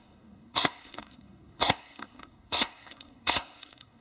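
Ares Amoeba Honey Badger AEG airsoft rifle firing single shots through a chronograph: six sharp shots about a second apart.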